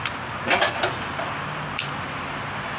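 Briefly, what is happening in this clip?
A lighter being struck again and again to light paper in a rocket stove's fuel door.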